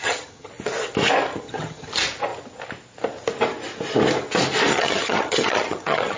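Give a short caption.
A thin white plastic armour piece, taped together with blue painter's tape, being handled and shifted about on the work table. Irregular crinkles, taps and scrapes.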